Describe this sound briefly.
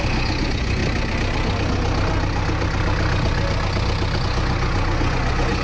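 Diesel engine of a JCB 3CX backhoe loader idling steadily, with an even hum.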